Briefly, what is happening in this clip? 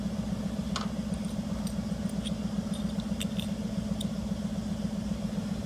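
A motor vehicle engine idling steadily with an even pulse.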